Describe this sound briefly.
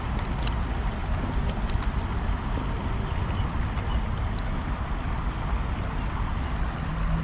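Shallow river rushing steadily over stones, with a few sharp clicks on top.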